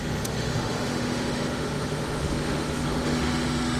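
A vehicle's engine running with a steady low hum, growing slowly louder, as it pulls up.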